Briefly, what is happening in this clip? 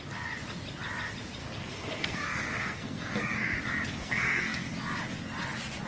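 Birds calling outdoors.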